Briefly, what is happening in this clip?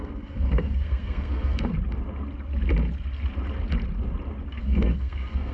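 Quad scull under way at racing pace.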